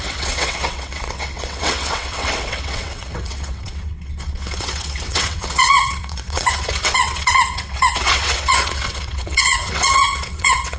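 Squeaker in a plush dog toy squeaking over and over, in short irregular squeaks, as an Airedale terrier puppy chews it; the squeaking starts about halfway through.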